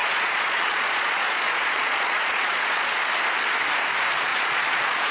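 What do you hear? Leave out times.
Audience applauding steadily and at full strength, without letting up.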